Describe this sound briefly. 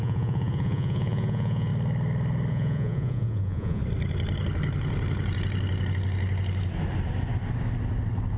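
Engine of a pickup truck converted to run on tank tracks, running steadily as it drives around.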